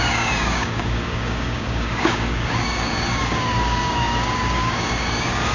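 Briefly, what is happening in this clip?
Tree-rigging gear whining as a log section is hauled along a highline: a high-pitched whine that rises and falls in pitch. It comes in three long stretches.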